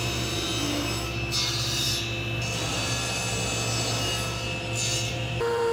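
SawStop 3 HP table saw running at speed and ripping tapers on walnut blanks held in a small-parts taper jig, the cut sound louder twice, at about one and a half and four and a half seconds in. About five and a half seconds in it switches to a different, steadier motor whine.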